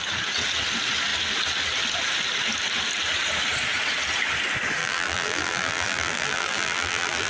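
Rocky creek rushing over stones and small waterfalls: a steady, even rush of water.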